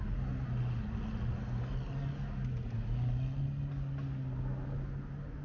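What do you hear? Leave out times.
City road traffic, with the engine of a nearby motor vehicle running in a steady low hum.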